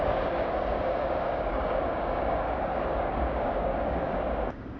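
Jet engine noise from a Boeing 787-9 Dreamliner on its landing rollout, a loud steady rushing roar. It cuts off abruptly near the end and gives way to a fainter steady rumble.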